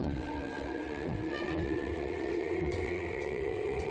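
Seibu 2000 series electric train running, its traction motor and gear whine rising steadily in pitch as it accelerates. A few clicks of the wheels over rail joints come through the running noise.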